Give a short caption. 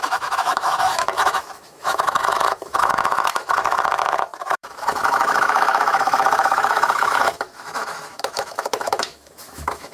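Hand roller being pressed back and forth over a freshly laid sheet of Kilmat foil-faced butyl sound-deadening mat on a van floor, rolling it down so it bonds.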